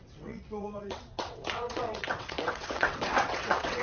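Audience applause that breaks out about a second in and builds, with voices talking over it; a person speaks just before it starts.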